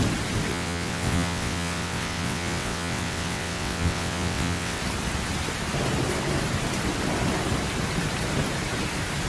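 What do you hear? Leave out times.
Heavy rain falling steadily on a metal roof.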